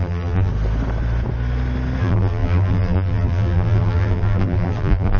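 Motorcycle engine running steadily as the bike moves off and rides, with wind rushing over the helmet-mounted camera's microphone.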